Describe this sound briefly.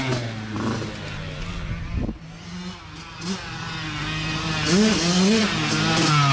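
Youth dirt bike engines revving, their pitch climbing and falling over and over with throttle and gear changes as riders pass.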